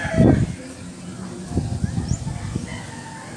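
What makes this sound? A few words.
rooster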